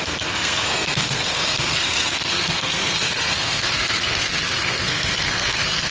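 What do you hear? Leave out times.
N-scale model train running along the layout's track: a steady hiss and whir.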